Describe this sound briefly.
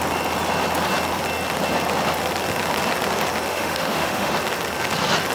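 Steady rain falling.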